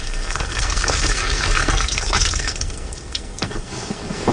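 Hot water poured from an electric kettle onto a compressed coconut-coir brick, a soft trickling pour with small drips and clicks, easing off about three seconds in.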